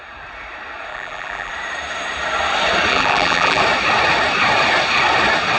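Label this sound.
train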